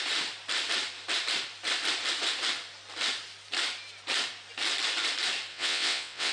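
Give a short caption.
Snare drums of a cadet drum corps beating a steady marching rhythm of quick, sharp strikes.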